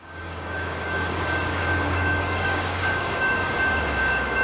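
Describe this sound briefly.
A Coaster commuter train approaching.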